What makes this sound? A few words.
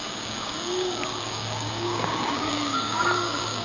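animal calls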